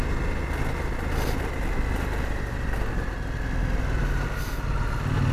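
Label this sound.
motorcycle engine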